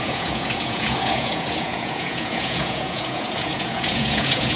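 Water running steadily from a bathtub tap into the tub as a shampooed puppy is rinsed, with a slight swell near the end.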